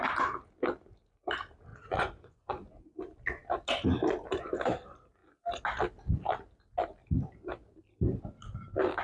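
Close-up eating sounds of pounded yam with slimy ogbono soup being eaten fast: irregular wet lip smacks, slurps and gulps, several a second, with a few low thuds in the second half.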